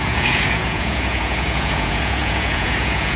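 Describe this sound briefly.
Kubota DC105X combine harvester's diesel engine running steadily as the tracked machine drives onto a boat.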